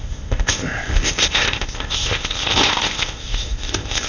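Paper documents rustling and crinkling as they are handled, in a few short bursts about a second and a half apart, the loudest right at the start.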